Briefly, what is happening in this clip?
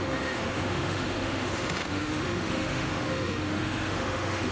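Boat motor running steadily at speed, a constant drone under the noise of spray and water splashing against the hull.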